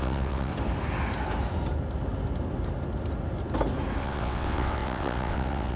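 A lorry's diesel engine running steadily, heard from inside the cab, with a faint click about three and a half seconds in.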